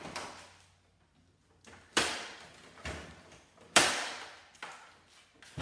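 Knocks and rattles of a CRT computer monitor's sheet-metal chassis and circuit board as the board is tugged and wrenched, four sharp knocks with the loudest about four seconds in. The board won't slide out because a screw is still holding it.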